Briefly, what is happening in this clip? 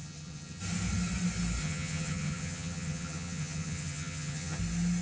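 An 0 gauge model train running on the layout track.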